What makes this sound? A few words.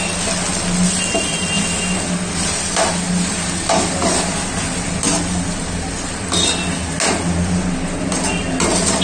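stirring spatula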